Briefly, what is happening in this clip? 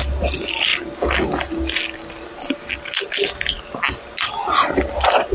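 A person chewing and biting food with the mouth close to the microphone, eating a red hotdog by hand: irregular wet mouth clicks and smacks throughout.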